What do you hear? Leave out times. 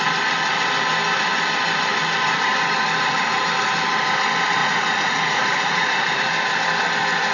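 Electric motor of a laboratory overhead stirrer running steadily, turning its shaft in a thick dairy mix.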